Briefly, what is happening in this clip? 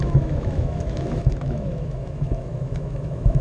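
Radio-controlled car's motor whining, its pitch rising and falling again and again as it speeds up and slows down, over a steady rumble of small wheels rolling on concrete.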